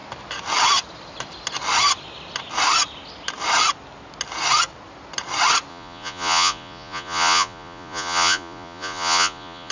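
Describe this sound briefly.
Flat hand file rasping across the steel teeth of a two-man crosscut saw as each tooth is sharpened.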